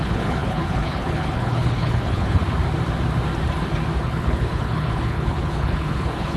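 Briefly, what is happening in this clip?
Steady road and engine noise heard from inside a moving car's cabin at freeway speed: a low rumble with a faint steady whine above it.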